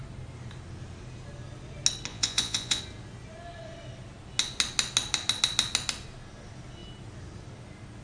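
A tiny spoon clinking rapidly against the rim and sides of a small ceramic bowl while flour and spices are mixed. There are three quick runs of light, ringing clinks: a short run, a longer run of about a dozen, and a couple near the end.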